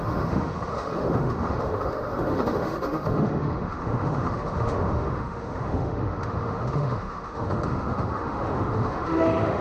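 Rumbling noise of a mountain bike being ridden over a rocky gravel track: tyres crunching on stones, the bike rattling, and wind buffeting the action camera's microphone.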